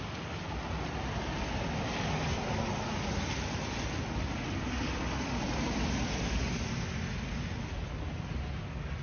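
Rushing outdoor noise of a snowy city street, swelling to its loudest in the middle and easing off near the end.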